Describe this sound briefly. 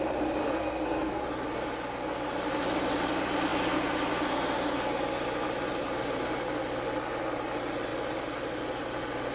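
Cabin noise of a Diamond DA20 Eclipse in flight: its four-cylinder piston engine and propeller running steadily.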